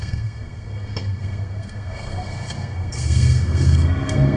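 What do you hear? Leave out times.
Hands fitting a new purge valve onto its hoses and mount in a car's engine bay: scattered plastic clicks, knocks and scrapes.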